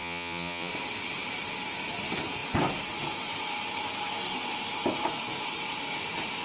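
Sawmill machinery running steadily: a loud high hiss with a constant whine under it. Two short knocks sound about two and a half and five seconds in.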